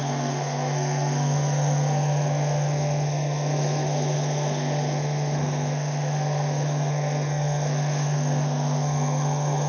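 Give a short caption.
Small AC motor fed by a single-phase PWM bridge inverter, running at a steady speed after spinning up: a steady electric hum with a faint high whine above it.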